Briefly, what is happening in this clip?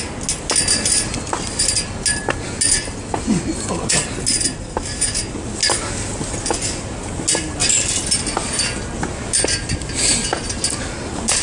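Footsteps climbing stone steps.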